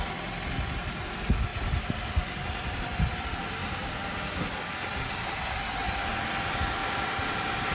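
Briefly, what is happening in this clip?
1997 Suzuki Sidekick four-door idling steadily, with a few low thumps along the way.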